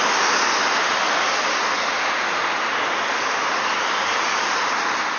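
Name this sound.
rushing noise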